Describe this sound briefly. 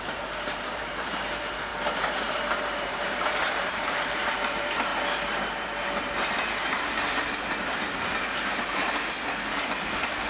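Locomotive-hauled passenger train of British Rail coaches, drawn by an AC electric locomotive, rolling slowly across station pointwork.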